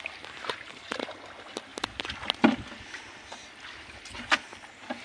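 Hands splashing and squelching in shallow muddy water while groping for fish, a series of short irregular splashes, the loudest about two and a half seconds in and again at the very end.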